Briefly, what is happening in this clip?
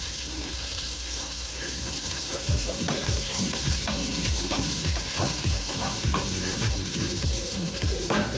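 Sliced vegetables sizzling and frying in a nonstick pot, stirred with a wooden spatula.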